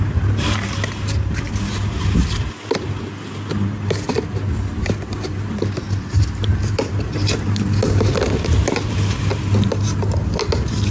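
Hard plastic toy kitchen parts being handled and fitted together: irregular clicks, knocks and scrapes of plastic on plastic, over a low steady hum.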